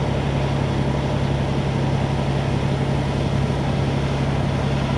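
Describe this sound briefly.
Fire-pump engines running steadily while water streams are sprayed, a constant droning hum with a hiss of spray over it.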